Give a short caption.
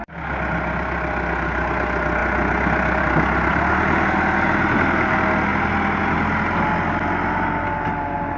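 Massey Ferguson 375 tractor's diesel engine running steadily under load as it drags a land-levelling blade through loose soil.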